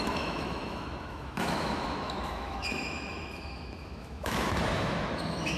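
Badminton rackets smacking a shuttlecock back and forth in a rally, three sharp hits that echo around a large hall. Shoes squeak briefly on the court floor between the hits.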